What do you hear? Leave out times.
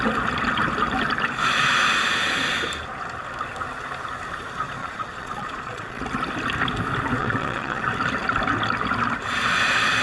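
Scuba diver breathing through a regulator underwater.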